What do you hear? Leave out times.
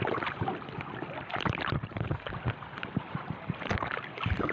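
Shallow seawater sloshing and splashing right against a phone held at the waterline, with irregular sharp knocks and swells as the small waves wash over it.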